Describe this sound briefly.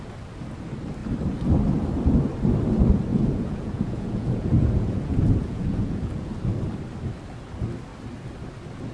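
Thunder rolling over steady rain.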